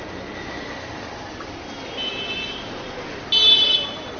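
Street traffic with vehicle horns tooting: a faint toot about two seconds in and a loud, short one lasting about half a second near the end.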